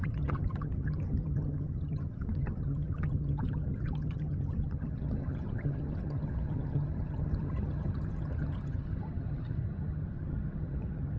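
Water lapping and sloshing against a fishing kayak's hull, with scattered small splashes and drips over a steady low rumble.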